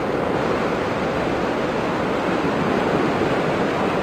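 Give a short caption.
Small sea waves breaking and washing against a rock breakwater and beach: a steady surf wash that swells a little at times.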